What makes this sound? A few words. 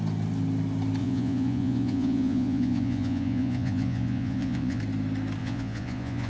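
diesel locomotive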